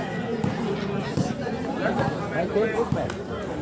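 Volleyball being struck by hand during a rally: three sharp smacks, the loudest about one and a half seconds in, over background voices from the crowd.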